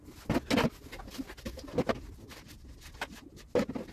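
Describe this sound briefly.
Plastic bottles knocked and set down on a metal mesh trolley shelf while it is wiped with a cloth: scattered clunks and clicks.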